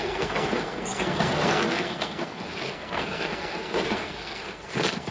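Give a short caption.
Footsteps crunching through snow over a steady rushing noise.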